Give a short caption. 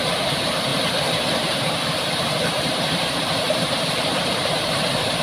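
Water rushing steadily over a low concrete weir, an even, unbroken hiss of falling water.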